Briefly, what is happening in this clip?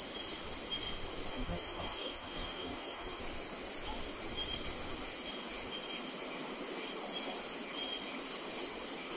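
Night chorus of crickets and other insects, a steady high-pitched trilling.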